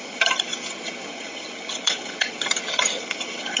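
A few light clicks and taps of a hard plastic Raspberry Pi case being handled in the fingers, the sharpest about halfway through.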